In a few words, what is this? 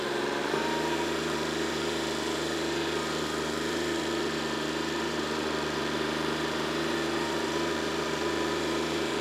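tractor engine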